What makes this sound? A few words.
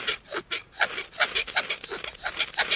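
fire steel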